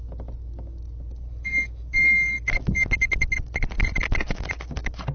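Rechargeable electric arc lighter running, its arc giving a steady high-pitched buzz with dense crackling. It starts about one and a half seconds in and cuts off shortly before the end.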